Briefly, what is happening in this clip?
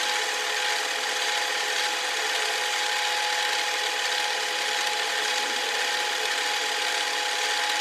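Large metal lathe running steadily, with a steady gear whine over a continuous hiss.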